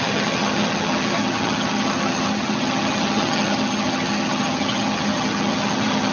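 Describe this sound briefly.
1942 Mack truck's engine running steadily at about 45 mph, heard from inside the cab along with road noise, a constant low drone.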